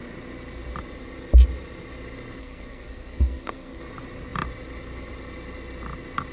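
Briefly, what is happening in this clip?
Underwater sound picked up by a GoPro in its waterproof housing on the seabed: a faint steady hum with many small scattered clicks, and a few dull thumps.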